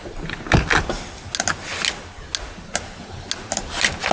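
Computer keyboard and mouse clicking: about ten separate sharp clicks at irregular intervals, the loudest near the end.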